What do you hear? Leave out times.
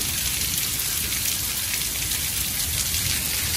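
Steady rain pattering on the nylon fly of a lightweight two-person tent (Sierra Designs Full Moon 2), heard from inside during a thunderstorm.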